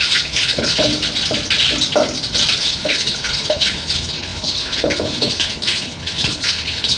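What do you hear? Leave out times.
Wooden pestle pounding in a clay mortar.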